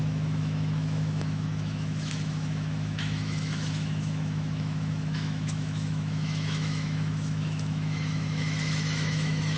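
A steady low mechanical hum holding several fixed pitches, with a few faint, brief rustles over it.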